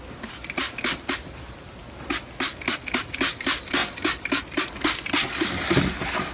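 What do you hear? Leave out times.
Hand trigger spray bottle misting water onto plant leaves.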